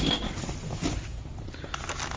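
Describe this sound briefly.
Clear plastic bag of spark plug caps crinkling as it is picked up and handled.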